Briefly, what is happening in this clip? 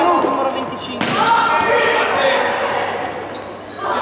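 Basketball being dribbled on a hardwood court, with voices calling out during play, echoing in a large sports hall.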